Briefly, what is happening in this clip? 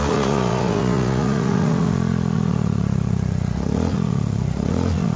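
Honda PCX150 scooter's 149 cc single-cylinder four-stroke engine running through an Akrapovic aftermarket muffler.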